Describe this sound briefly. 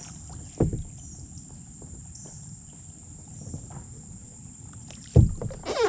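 Kayak paddling.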